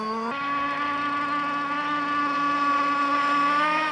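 Radio-controlled powerboat's engine running at high revs, a steady pitched tone that steps up slightly about half a second in and drops sharply near the end as the throttle eases.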